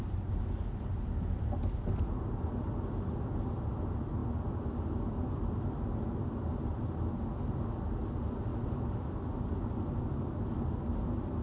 inside Mazda CX-9
Audio track of a Mazda CX-9 driving on the highway recorded from the interior with various turns and bridges.
bridge, automobile, car, drive, mazda, inside, interior, driving